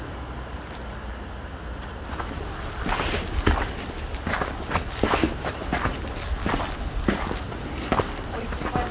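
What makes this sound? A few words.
footsteps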